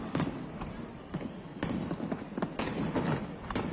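Aerial firework shells bursting in a string of sharp bangs at irregular intervals, over a continuous rumble of further explosions.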